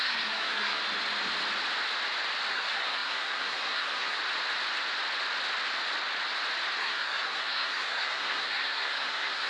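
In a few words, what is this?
audience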